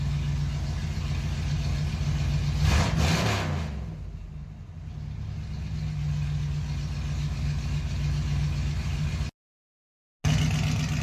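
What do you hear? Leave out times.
Ford 5.0 V8 swapped into a BMW E36, running at a steady idle.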